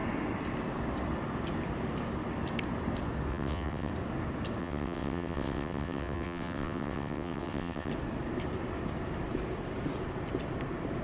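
Steady urban background rumble with a faint low hum running through it, and scattered faint ticks.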